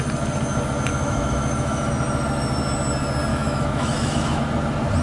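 HWH slide-out hydraulic pump running to retract the cylinders while the system is bled: a thin high whine that slowly falls in pitch, stops about three and a half seconds in and starts again near the end, over a steady low drone.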